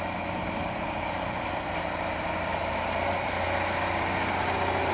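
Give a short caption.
Nuffield 4/65 tractor's diesel engine working hard as it pulls down the track, its steady drone growing louder as it comes closer.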